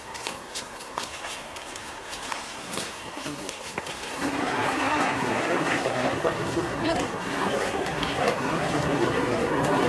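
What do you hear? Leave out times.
Footsteps on wet ground with scattered faint clicks.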